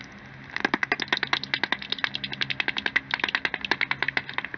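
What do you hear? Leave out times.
Bat echolocation calls made audible by a bat detector, heard as fast trains of dry clicks and pops. They come in three long bouts.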